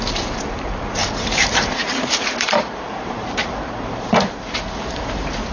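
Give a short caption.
Scattered knocks and clicks of kitchen items being handled.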